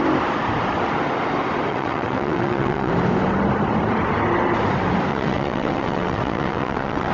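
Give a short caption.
Steady road traffic noise.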